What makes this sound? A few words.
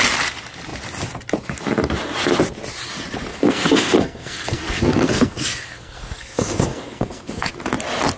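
packing paper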